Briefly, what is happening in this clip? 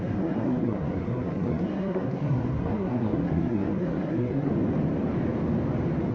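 Coast Guard rescue helicopter hovering overhead: loud, steady rotor and engine noise that holds unchanged throughout.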